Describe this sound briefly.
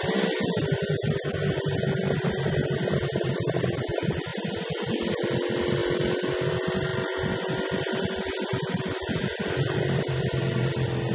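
Motorcycle engine droning steadily while riding, its pitch drifting gently up and down as the speed changes.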